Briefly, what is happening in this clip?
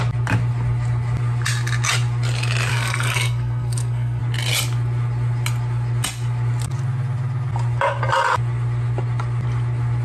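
Kitchen handling sounds as a metal can of Spam is handled and its pull-tab lid peeled open.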